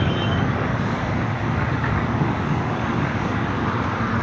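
Road traffic: a steady, even rush of cars driving on a wide city road.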